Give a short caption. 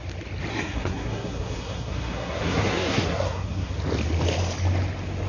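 Small waves washing in shallow seawater over sand, swelling and ebbing a few times, with wind rumbling on the microphone.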